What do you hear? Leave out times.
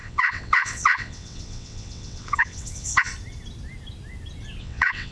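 Wild turkey tom gobbling in a series of loud, short rattling bursts.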